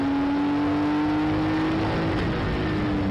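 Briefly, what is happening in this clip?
Porsche 911 GT2 RS Clubsport's twin-turbo flat-six at racing pace, revving up through the gears with quick breaks at each upshift and falling back when lifting and downshifting for corners, several times over.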